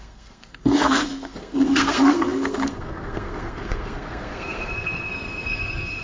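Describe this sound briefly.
Dualtron Thunder electric scooter ride.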